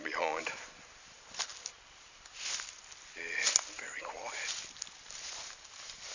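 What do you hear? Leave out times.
Footsteps crunching irregularly through pine forest litter.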